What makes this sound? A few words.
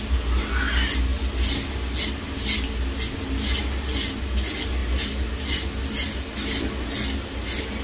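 razor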